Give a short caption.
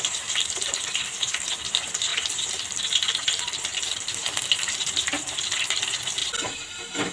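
Flour-coated chicken drumsticks deep-frying in hot oil in an aluminium pan: a dense sizzle full of small crackles.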